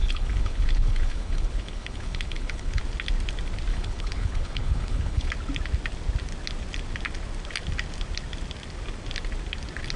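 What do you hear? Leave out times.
Underwater ambience picked up by a camera below the surface.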